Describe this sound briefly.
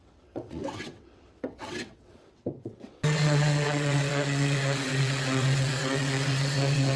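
Wooden hand plane taking shavings off an oak board in a long run of quick strokes.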